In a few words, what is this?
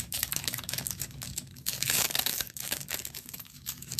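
booster pack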